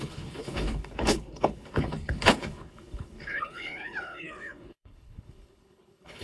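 A door being opened, with a few sharp clicks and knocks, then a house cat gives one meow of about a second, rising then falling in pitch, as a greeting at the door.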